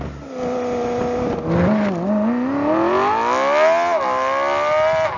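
Car engine accelerating, its pitch climbing steadily and dipping briefly twice before it cuts off suddenly at the end.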